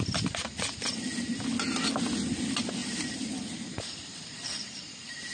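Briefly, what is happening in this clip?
Clicks and scrapes of a wooden utensil stirring diced onions and chilies in a stainless steel bowl.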